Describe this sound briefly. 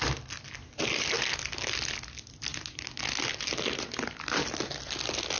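Clear plastic packaging of baby clothes crinkling as it is handled, in irregular bursts with short pauses between.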